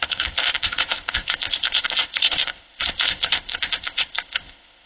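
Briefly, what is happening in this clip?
Typing on a Redragon mechanical gaming keyboard.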